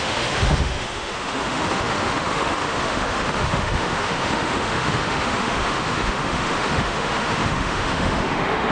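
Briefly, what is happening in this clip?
Heavy rain falling steadily.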